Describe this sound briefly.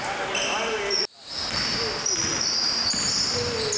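Live sound of an indoor basketball game: sneakers squeaking on the gym floor, the ball bouncing and players calling out, all echoing in a large hall.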